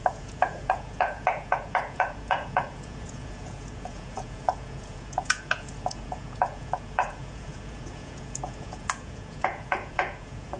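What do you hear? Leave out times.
Wooden spatula clicking and knocking against a glass bowl while stirring thick melting dark chocolate, in quick runs of taps with pauses between. In the later part several knocks ring briefly like glass.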